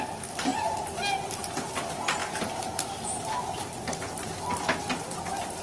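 A large flock of swans calling from across the marsh: a steady chorus of many overlapping calls, with a few individual calls standing out now and then.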